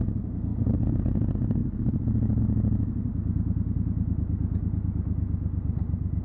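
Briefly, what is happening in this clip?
Triumph Scrambler 1200 XC's parallel-twin engine running at low revs while the motorcycle is ridden slowly.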